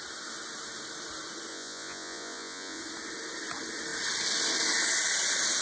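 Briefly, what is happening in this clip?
N scale model train running on its track.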